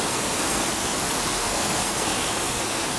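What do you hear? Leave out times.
A tall waterfall plunging into a pool: a steady rush of falling water that holds the same level throughout.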